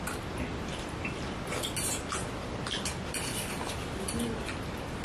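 Forks and spoons clinking and scraping against dinner plates as people eat, a scatter of light, irregular clicks.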